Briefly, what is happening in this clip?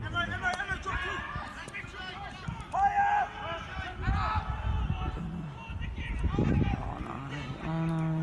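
Shouts and calls of players and spectators at a football match, coming and going throughout.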